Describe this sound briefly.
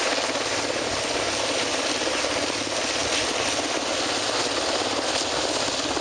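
Heavy helicopter hovering low overhead during a water-bucket pickup. Its rotor and turbine engines make a steady, unbroken noise throughout.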